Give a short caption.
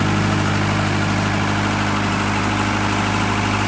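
4-cylinder 62 kVA diesel generator set running at a steady speed with an even engine hum, freshly started.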